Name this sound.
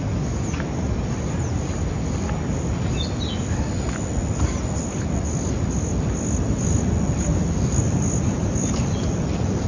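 insects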